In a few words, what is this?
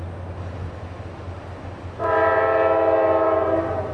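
train horn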